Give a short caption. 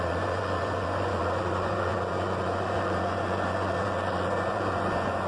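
Massey Ferguson MF 9330 self-propelled sprayer's diesel engine running steadily as the machine crawls over loose stony ground: an even low drone with a thin high whine over it.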